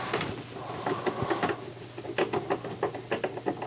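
Screwdriver turning a screw out of the NAD C540 CD player's sheet-metal chassis: a run of small, irregular clicks and scratches.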